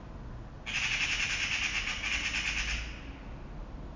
Berlin Bürknerstr., backyard window - magpies chatting
a bunch of young magpies make a fuss in the trees.
friendly late summer friday afternoon
(PCM D50)
Berlin, Germany, 18 September 2012, ~17:00